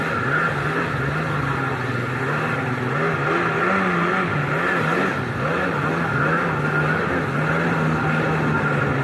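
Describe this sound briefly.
1998 Kawasaki SXi Pro stand-up jet ski's two-stroke engine running at speed, its revs rising and falling as the throttle and hull load change, over the rush of water spray off the hull.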